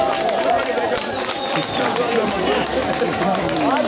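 A crowd of players and spectators shouting and talking over one another, with scattered sharp clicks.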